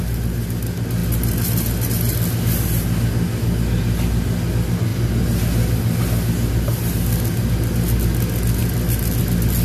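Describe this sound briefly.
A steady low hum.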